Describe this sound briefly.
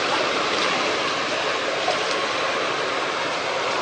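Steady rush of river water flowing and rippling over the shallows, a constant hiss without breaks.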